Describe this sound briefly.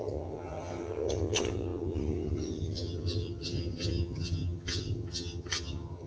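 Spinning reel being wound in after a cast.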